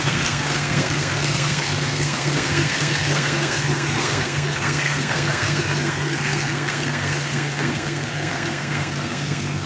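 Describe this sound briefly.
Breaded chicken pieces shallow-frying in hot oil in a nonstick pan.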